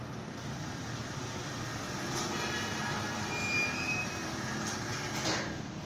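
Small belt conveyor running: a steady low motor hum as the belt travels over its rollers, with a few light clicks and a short high squeak about halfway through.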